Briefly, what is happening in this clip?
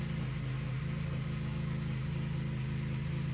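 Honda Accord's P2R Racing stroker four-cylinder engine idling steadily on its first start. It evens out a little as fuel pressure is turned up at the regulator.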